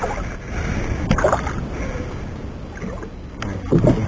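Water splashing and sloshing at the boat's side as a hooked snook thrashes at the surface on the line, with a few sharp knocks, the last two near the end.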